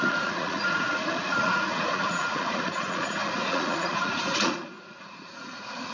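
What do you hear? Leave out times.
Diesel engines of dump trucks and a wheel loader running under load.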